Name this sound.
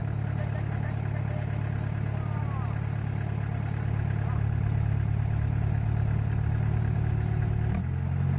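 bulldozer engine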